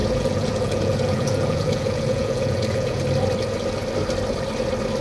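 A steady hum with a faint watery sound beneath it, while lemon juice drips from a hand-squeezed lemon into a plastic bottle.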